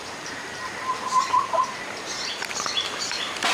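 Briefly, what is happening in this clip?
Fighting roosters' wings flapping in short, loud bursts at irregular intervals, a dozen or so times.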